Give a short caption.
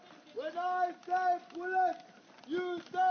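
Many boys' voices chanting a school rugby war cry in unison. A few long drawn-out calls give way to short chanted lines.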